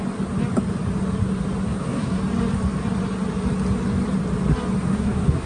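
Russian honey bees buzzing around an open hive: a steady hum, with one faint click about half a second in. A low rumble comes in near the end.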